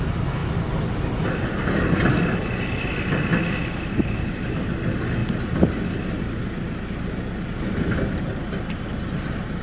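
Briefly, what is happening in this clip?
Shacman dump truck's diesel engine running steadily with its bed raised.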